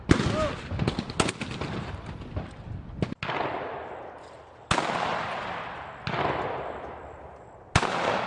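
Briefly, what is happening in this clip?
Shotguns firing at clay targets.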